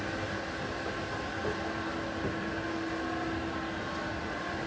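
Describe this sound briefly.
Escalator running: a steady mechanical hum with one constant low tone.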